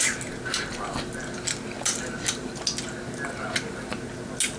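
Close-miked eating sounds from rotisserie chicken: scattered sharp, wet clicks and smacks of chewing and sucking greasy fingers, about eight or nine spread irregularly over the few seconds.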